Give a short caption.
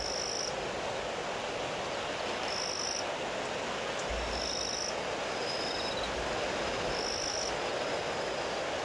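Strong wind blowing steadily over the microphone.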